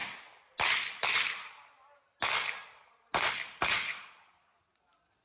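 Pistol fire in a practical-shooting course of fire: seven sharp shots, mostly in quick pairs (double taps on each target) with one single shot in between, each ringing off the surrounding concrete walls.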